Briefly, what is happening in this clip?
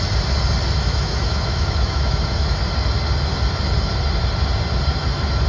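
Diesel-electric freight locomotive idling while standing still: a steady low rumble with a steady hiss above it.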